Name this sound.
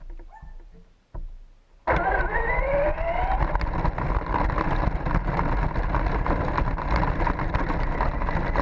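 RC truck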